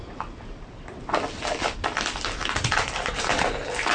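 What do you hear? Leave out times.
Scissors cutting open a plastic mailer bag.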